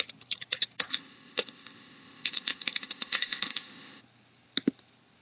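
Computer keyboard typing: a quick run of keystrokes in the first second, a pause, then a second run of about a second as the password is entered again. Two more clicks come near the end.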